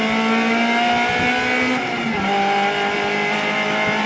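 Honda Civic N2 rally car's engine heard from inside the cabin, running at fairly steady revs, with a short dip in pitch about two seconds in before it picks back up.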